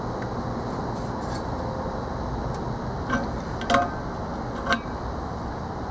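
Adjustable wrench working the set screw on a squirrel-cage blower wheel's hub, loosened a little and retightened to seat it on the flat spot of the motor shaft: three light metallic clicks in the second half.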